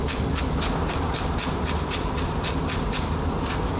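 Felting needle jabbing again and again through a wool ball into a bristle felting brush base: faint, quick scratchy pricks about four or five a second, stopping shortly before the end.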